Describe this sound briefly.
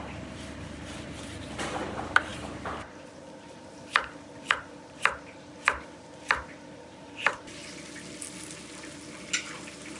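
Kitchen prep sounds: a knife slicing raw meat on a wooden cutting board, a run of sharp separate clicks, and rapid knocking.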